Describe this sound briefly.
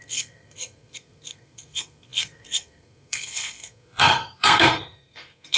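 A metal spoon scraping sieved cottage cheese off a wire-mesh sieve into a stainless steel bowl.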